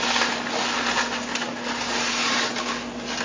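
Water at a rolling boil in a large stockpot: a steady bubbling hiss with irregular crackle.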